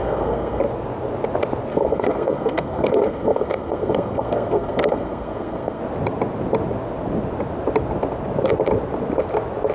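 Irregular knocks and rustles from a handheld camera being carried on foot, with footsteps and handling noise.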